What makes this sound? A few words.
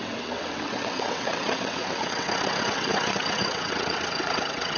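outboard motor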